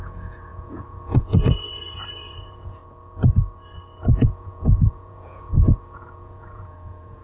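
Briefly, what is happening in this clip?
Typing on a computer keyboard: irregular runs of keystrokes, each a dull knock, broken by short pauses. A steady electrical hum runs underneath.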